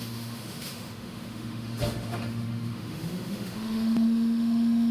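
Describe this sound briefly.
Rear-loading garbage truck's diesel engine idling.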